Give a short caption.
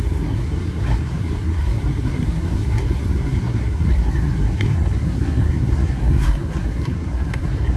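Car cabin noise while driving on a rough unpaved gravel road: a steady low rumble of engine and tyres, with a few short knocks from bumps in the road.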